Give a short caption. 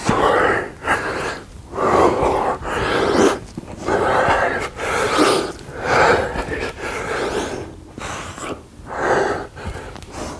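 A man breathing hard through a set of band-assisted chest-to-bar pull-ups.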